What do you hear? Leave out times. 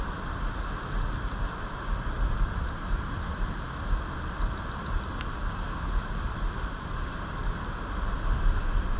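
Steady rush of flowing river water, with wind rumbling on the microphone.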